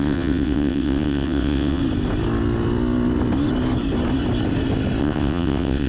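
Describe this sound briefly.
GasGas EX 250F dirt bike's single-cylinder four-stroke engine revving up and down as it is ridden along a trail, the pitch rising and falling again and again with throttle and gear changes.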